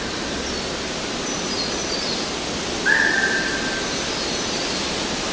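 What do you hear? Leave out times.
Birds calling over a steady hiss.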